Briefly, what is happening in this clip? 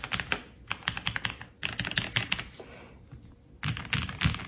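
Custom Ikki Aurora R2 mechanical keyboard with lubed JWICK Black linear switches on a polycarbonate plate, gasket-mounted, with doubleshot ABS keycaps, being typed on: bursts of quick keystrokes separated by short pauses.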